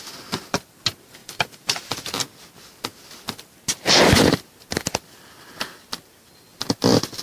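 Close handling noise: irregular small clicks and three short rustles, the loudest about three and a half seconds in.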